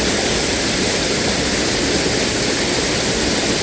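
Waterfall rushing: a steady, even noise with no breaks.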